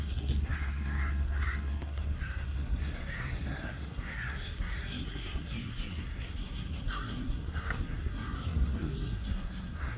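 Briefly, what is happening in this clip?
Several birds calling and chirping, with many short, varied calls and a few quick trills, over a steady low rumble.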